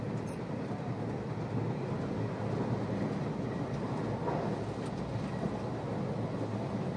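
Running noise of a moving Indian Railways passenger coach heard from inside the compartment: a steady rumble of the carriage travelling over the rails.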